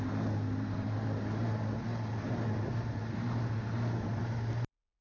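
Ski-Doo Skandic snowmobile running at steady speed, the engine holding one low pitch under wind and track noise; it cuts off suddenly about five seconds in.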